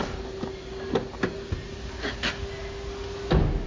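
A few light clicks from a car's interior being handled, then one loud, sharp thump about three and a half seconds in, typical of a car door shutting.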